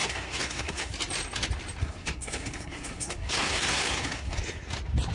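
A plastic fork scraping and clicking against a paper food bowl. There are many small sharp clicks, and a louder scraping rustle about three and a half seconds in.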